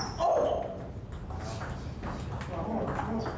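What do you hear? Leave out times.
Table tennis balls clicking off paddles and tables, a scattered run of light ticks from rallies at several tables.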